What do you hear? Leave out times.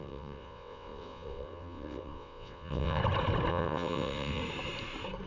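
A scuba diver breathing through a regulator underwater.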